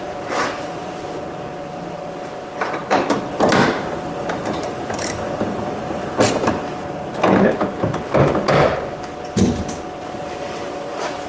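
Scattered clicks and knocks from a hand tool, a bit on an extension, working a screw at the door handle of a plastic interior door trim panel, about eight of them from about two and a half seconds in, under a faint steady hum.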